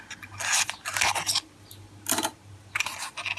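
Small cardboard product box handled in the fingers and its end flap pried open: a few short papery scrapes and rustles, with one sharp click about a second in.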